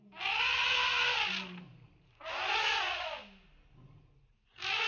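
Elephants trumpeting: three long calls, each about a second long, rising and then falling in pitch.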